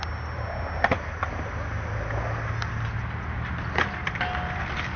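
Skateboard rolling on concrete: a steady low rumble of the wheels, with a few sharp clacks of the board, one about a second in and another near the end.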